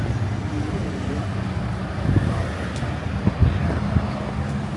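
Road traffic: car engines running and passing steadily, with a few short low thumps about two and a half and three and a half seconds in.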